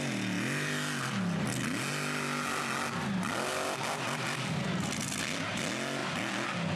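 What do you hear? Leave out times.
Mega mud truck engine at race throttle, its pitch rising and falling again and again as the throttle is worked, with a steady noisy rush over it.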